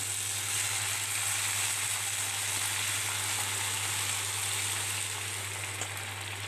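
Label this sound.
water pouring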